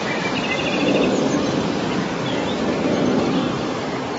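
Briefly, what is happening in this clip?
River ambience.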